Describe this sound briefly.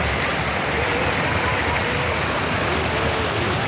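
River water pouring over the edge of a low concrete overflow bridge, a steady rushing with no let-up.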